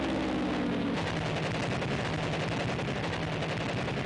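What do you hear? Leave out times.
Hawker Hurricane fighters' Rolls-Royce Merlin V12 engines running hard on low strafing passes.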